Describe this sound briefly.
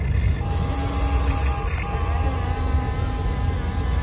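Huina 1593 RC excavator's small electric motors whining, switching on and off as it works, over a steady low hum.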